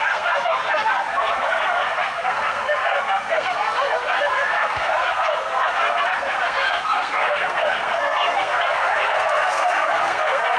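A pack of hunting dogs yelping and baying in chorus, many voices overlapping in a continuous, unbroken din.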